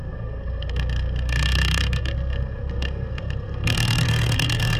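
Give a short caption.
Piper PA-28 single-engine light aircraft's piston engine running at low taxi power, heard inside the cockpit.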